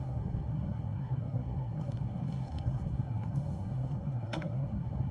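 Thin cooking liquid and stir-fried morning glory poured from a pot into a bowl, scraped out with a wooden spatula, with a light knock near the end. A steady low hum runs underneath.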